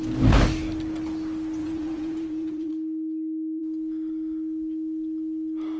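A steady pure tone holds, with one loud, sharp knock about half a second in; the background hiss drops away halfway through, leaving the tone alone until it cuts off suddenly at the end.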